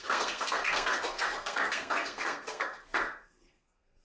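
A small group of people clapping, a short round of applause that dies away about three and a half seconds in.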